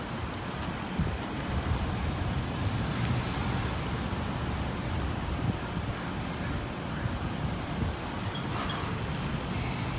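Wind on the microphone: a steady low rumble and hiss of outdoor noise.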